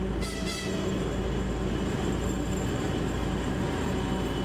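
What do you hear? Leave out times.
A 2M62 twin-section diesel locomotive with its two-stroke diesel engines running under load, a steady throb growing louder as it approaches and passes at the head of a freight train.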